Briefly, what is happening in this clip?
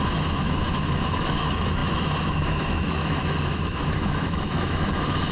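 Motorcycle engine running steadily at an even cruising speed, heard from the rider's helmet with wind and road noise over the microphone.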